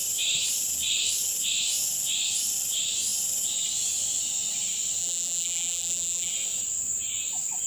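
Insects (crickets or cicadas) calling in tropical forest: a steady high-pitched whine with pulsed chirps nearly twice a second that pause about 4 s in and resume about 7 s in.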